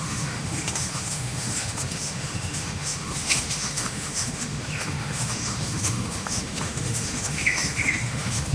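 Puppies suckling from a standing mother dog: faint, scattered wet clicking and smacking sounds, with two short high chirps near the end.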